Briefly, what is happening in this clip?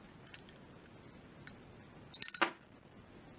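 Small metal-on-metal clicks as the bolt guide pin is pulled from a Desert Eagle Mark XIX slide with the combination tool.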